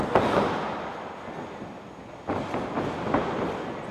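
Strikes between two professional wrestlers landing with sharp slaps, echoing in a gymnasium. There is one near the start, then several in quick succession about two and a half seconds in.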